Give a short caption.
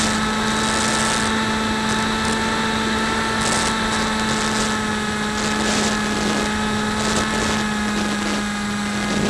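Steady high whine of a small remote-controlled aircraft's electric motor, picked up by the camera riding on board.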